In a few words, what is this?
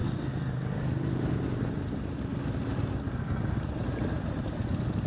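motorcycle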